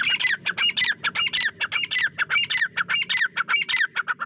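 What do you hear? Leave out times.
Grey francolin calling.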